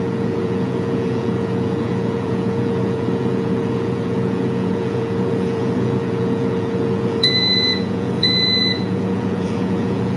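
Izzy air fryer's fan running with a steady hum through the last seconds of its cooking timer. It beeps twice, about 7 and 8 seconds in, then gives a longer beep as the fan stops near the end: the cycle has finished.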